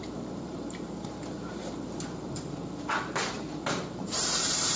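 A few light clicks and knocks at a kitchen sink, then a kitchen faucet turned on about four seconds in, water running hard into the sink, likely to rinse off a tasting spoon.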